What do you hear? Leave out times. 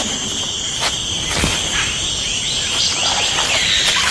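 Amazon rainforest ambience: insects buzzing steadily, with a few short falling animal calls and a quick trill, over dry leaf litter rustling and crackling as an agouti digs.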